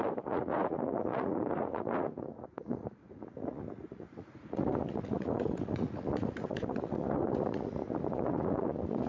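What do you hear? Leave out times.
Wind buffeting the microphone in two long gusts.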